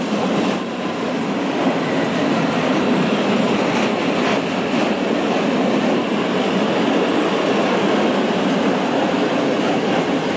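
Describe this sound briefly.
A long freight train of open gondola wagons rolling steadily past close by, a continuous loud rumble of steel wheels on rail with clickety-clack as the wheels cross the rail joints.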